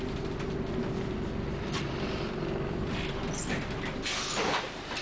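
Scania N113DRB double-decker bus's diesel engine running under way, heard from inside the passenger deck: a steady engine drone with road noise and intermittent body rattles. A brief loud hiss comes about four seconds in.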